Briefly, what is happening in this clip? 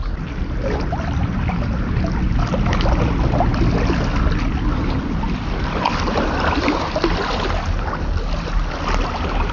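Small waves lapping and washing against shoreline rocks, a steady wash of water.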